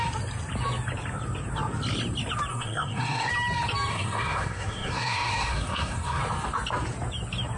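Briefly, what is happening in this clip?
Hen clucking with her chicks peeping from under her wings.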